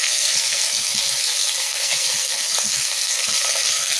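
Food sizzling in a frying pan: a steady, even hiss, with a few faint soft knocks.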